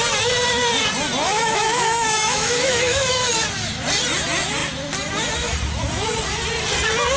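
Radio-controlled racing buggies running on a dirt track: several motors whining at once, each rising and falling in pitch as the drivers throttle up and lift.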